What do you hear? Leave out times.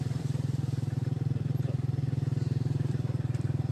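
Small motorcycle engine running steadily at low speed.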